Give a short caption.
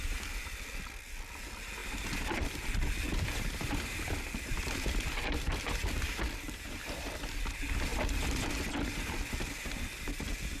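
Mountain bike riding down a dirt singletrack: tyres rolling and the bike clattering over roots and rocks, with a steady rush of wind on the helmet camera's microphone.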